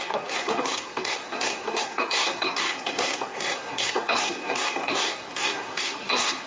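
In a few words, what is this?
ratchet wrench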